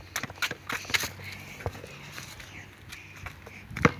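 Scuffing footsteps and light knocks on a concrete court, then a basketball bouncing hard on the concrete near the end.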